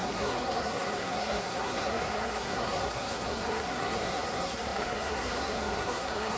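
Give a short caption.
Surface grinder running, its wheel grinding a flat on a workpiece set on a sine plate, under flood coolant.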